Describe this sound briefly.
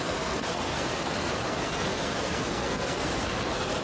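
Floodwater rushing in a fast torrent, a steady dense noise of churning water.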